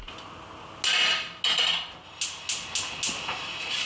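A cast-iron griddle pan set down on the metal grate of a gas hob with a loud ringing clank, then a second knock half a second later. A run of lighter, sharp clicks follows.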